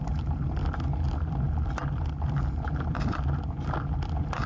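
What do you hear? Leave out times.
Road bike rolling along an asphalt road, heard through a camera mounted low by the front wheel: a steady low rumble of wind and road vibration on the microphone, with frequent clicks and rattles as the bike goes over bumps.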